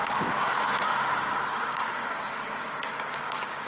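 Basketball dribbled on an asphalt court: five sharp bounces about a second apart, the last two closer together, over a steady background hiss.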